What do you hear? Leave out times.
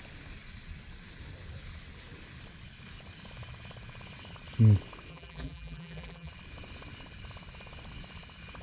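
Steady high-pitched chorus of evening insects.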